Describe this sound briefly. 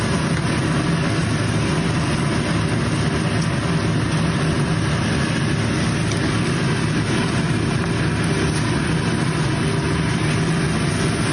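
Steady, unchanging low machine hum at a high level, like a motor running without pause.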